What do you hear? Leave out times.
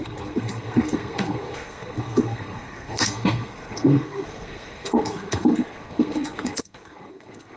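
Keystrokes on a computer keyboard.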